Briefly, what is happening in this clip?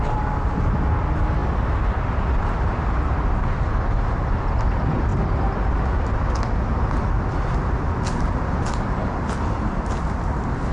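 A steady low rumble on an outdoor action-camera microphone.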